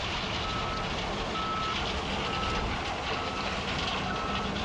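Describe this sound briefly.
John Deere S680 combine harvester running under load while harvesting corn: a steady engine and threshing drone that slowly fades as the machine moves away.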